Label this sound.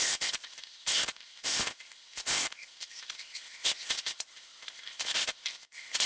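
power drill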